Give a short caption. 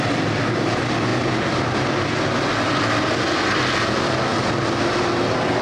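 A field of street stock race cars running flat out around a dirt oval, many engines sounding together loud and steady, their pitch rising and falling as the cars pass and lift for the turns.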